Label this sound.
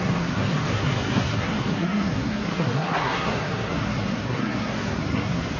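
traffic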